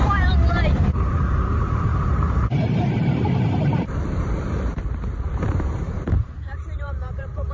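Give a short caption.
Road rumble inside a moving car, broken by abrupt edits.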